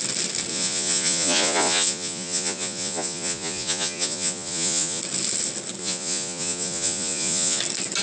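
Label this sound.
griddle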